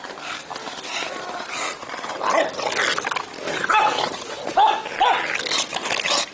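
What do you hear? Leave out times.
Dogs at rough play, a Great Pyrenees, a mastiff and bulldogs.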